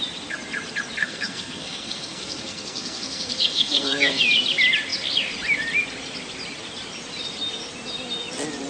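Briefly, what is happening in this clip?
Small birds singing.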